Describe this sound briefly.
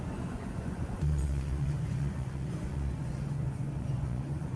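Road traffic going by.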